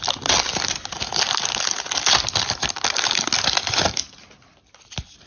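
Plastic wrapper of a 1992 Score Series 2 baseball card pack crinkling and tearing as it is ripped open by hand and peeled off the cards, for about four and a half seconds. After that it goes quiet except for one short click.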